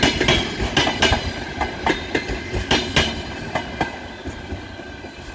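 Wheels of a double-deck passenger train's coaches clicking over rail joints, mostly in pairs, over a steady rumble. About three and a half seconds in, the clicks stop and the rumble fades as the train moves away.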